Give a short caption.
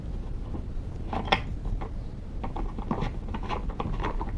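Plastic toy screwdriver turning plastic screws in a toy take-apart truck, with irregular light clicks and rattles of plastic parts being handled. A few sharper clicks stand out.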